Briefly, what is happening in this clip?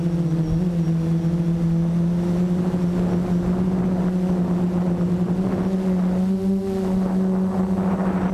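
An F330 quadcopter's brushless motors and propellers buzz steadily at one pitch, heard from the camera on board.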